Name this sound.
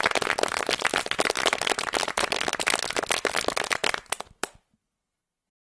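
crackling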